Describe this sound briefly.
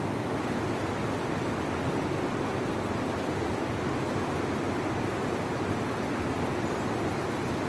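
Fast, shallow mountain river rushing over stones and small rapids: a steady, unbroken rush of water.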